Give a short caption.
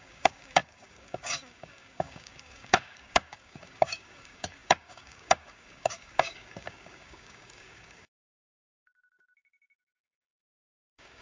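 Knife chopping on a wooden stump chopping block.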